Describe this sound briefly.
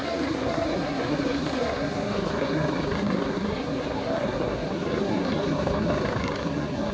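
Eurocopter EC145 rescue helicopter taking off: its twin turbine engines and main rotor run steadily, with a thin, high turbine whine over the rotor noise, as it lifts off and rises into the air.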